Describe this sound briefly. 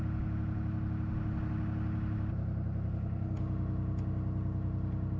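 Ferry boat's engine running steadily.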